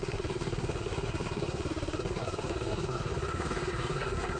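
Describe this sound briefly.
Manco mini bike's Thunderbird 79cc engine running steadily under load as the bike is ridden, its note barely changing. It holds just above idle even with the throttle wide open, which the owner puts down to the carburetor.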